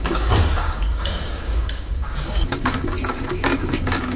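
Crescent wrench clicking against a bolt head and the metal barn-door track as the mounting bolts are tightened in short turns. The light metal clicks come sparsely at first, then quickly in the second half.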